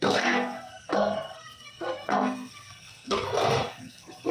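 Stainless steel pan lid lifted off a kadai and handled: about five metallic clinks and knocks, each dying away.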